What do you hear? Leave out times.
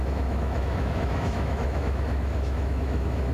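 Three G class diesel locomotives hauling a grain train at low speed, their engines giving a deep, steady drone.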